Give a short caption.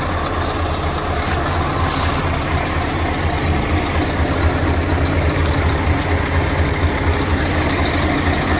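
Scania S520's V8 diesel idling steadily.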